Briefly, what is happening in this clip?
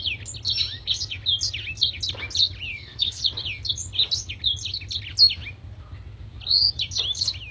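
Caged black-throated canary (blackthroat) singing.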